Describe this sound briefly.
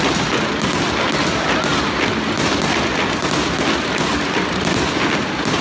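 Aerial fireworks bursting in a rapid, unbroken barrage of bangs and crackles.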